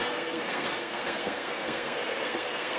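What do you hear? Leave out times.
Class 390 Pendolino electric train pulling out of the platform: a steady running tone and rush of noise, with wheels clicking over rail joints.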